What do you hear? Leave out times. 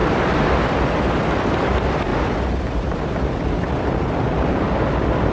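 Ariane 5 rocket at liftoff: a steady, dense roar from its engines and solid boosters.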